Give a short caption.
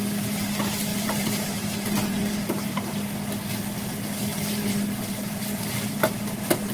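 Shrimp sizzling in hot oil in a nonstick frying pan while being stirred and turned with a spatula.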